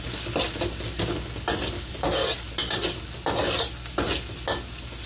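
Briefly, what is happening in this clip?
Chopped shallots and garlic sizzling in oil in a steel wok.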